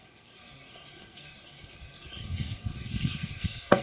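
A person drinking beer from a glass, with a run of low swallowing gulps in the second half. Just before the end there is a short knock as the glass is set back down on a wooden table.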